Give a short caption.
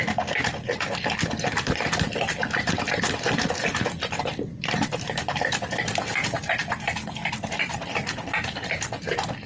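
Dog eating chicken, apple, egg and rice from a plastic tub: a fast, continuous run of chewing and smacking clicks.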